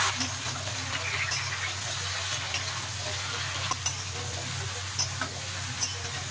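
Food frying and sizzling in hot oil in a pan. A louder burst of sizzle comes at the start, and a few sharp clicks follow as a spatula strikes the pan.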